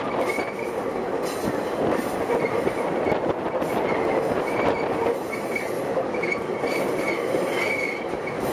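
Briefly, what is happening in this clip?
Wheels of a steam-hauled passenger train running on the rails, heard close to the coaches.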